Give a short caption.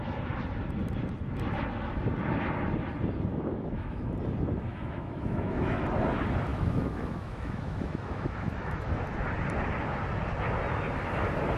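Canadair CT-114 Tutor jets flying past overhead.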